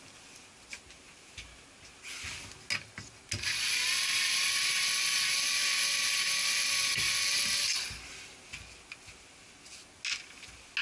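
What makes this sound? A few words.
screwdriver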